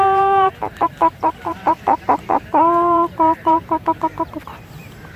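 Aseel rooster calling: a long held note, then a string of short clucks about four a second, a second shorter held note about three seconds in, and a quicker run of clucks that stops about four and a half seconds in.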